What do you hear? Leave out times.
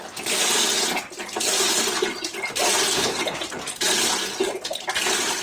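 Liquid, the hydrogen peroxide for a home de-skunking mix, poured from a bottle into a plastic tub already holding baking soda and detergent.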